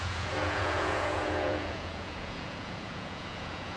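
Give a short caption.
Amtrak Coast Starlight passenger train.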